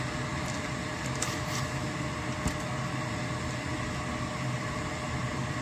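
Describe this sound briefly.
Clam shells clicking against each other and the steel bowl as they are moved by hand in steamed egg custard.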